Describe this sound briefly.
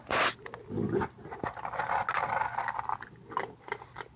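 Raccoons eating dry kibble, a steady run of irregular crunches and wet chewing as several animals bite and chew at once.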